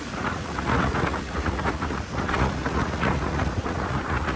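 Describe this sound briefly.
A motorboat running at speed across choppy water: the rush of the hull and its spray, with heavy wind buffeting the microphone in gusts.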